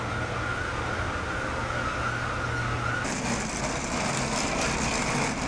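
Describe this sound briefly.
Escalator machinery running with a steady hum and a steady high whine.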